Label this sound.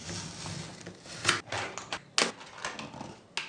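packing tape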